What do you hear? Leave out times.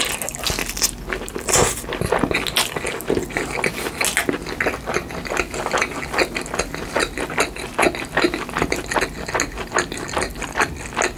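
Close-miked eating of a crisp-crusted cheese pizza slice topped with mashed avocado: repeated biting and chewing with crunching of the crust and moist mouth sounds, a few crunches much louder than the rest.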